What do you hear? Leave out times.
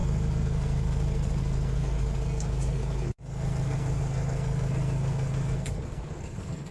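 Mahindra CJ3B jeep's DI diesel engine idling steadily.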